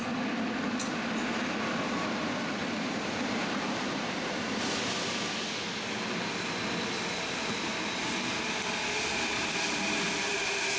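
Athens metro train approaching in the underground station, a loud continuous rumble filling the platform, with a steady high whine coming in near the end as it arrives.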